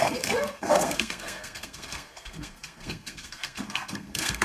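A dog vocalizing excitedly in play, with a few short rising and falling calls in the first second, then scuffling and clicking noises.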